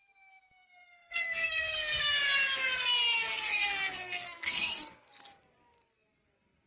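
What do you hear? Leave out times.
Fire truck siren wailing.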